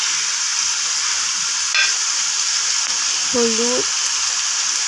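Chopped onions and spice pastes sizzling steadily in hot oil in a cooking pot, with a sharp tap about two seconds in.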